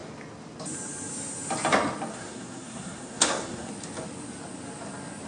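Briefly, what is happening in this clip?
A handful of scattered knocks and clunks as an aluminum radiator and its fan shroud are handled and lifted out of a car's engine bay.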